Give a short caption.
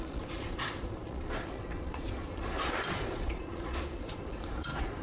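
Hands work a raw whole chicken in a bowl of water, with a few small clicks and splashes.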